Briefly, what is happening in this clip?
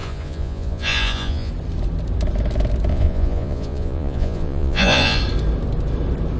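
Chevrolet Cobalt car heard from inside the cabin as it drives off again after hitting an elk, its shattered windshield still in place: a low engine and road rumble that grows louder as the car picks up speed.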